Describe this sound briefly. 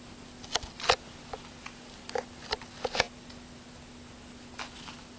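A cat playing with a catnip ball on carpet: scattered short clicks and scuffs from claws and teeth on the toy and carpet.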